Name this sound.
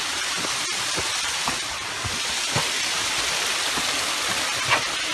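waterfall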